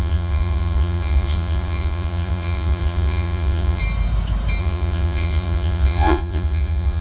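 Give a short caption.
Diesel freight train rolling past with a steady low rumble.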